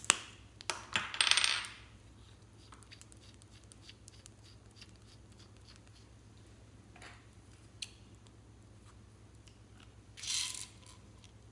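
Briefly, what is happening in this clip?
Small plastic items handled over a plastic bowl: irregular clicks, taps and rattles, including a plastic case of small beads being opened and rattled. They come in scattered bursts with quiet stretches between.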